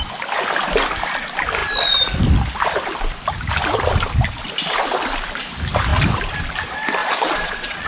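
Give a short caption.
Water lapping and splashing with wind buffeting the microphone, in irregular surges and low knocks.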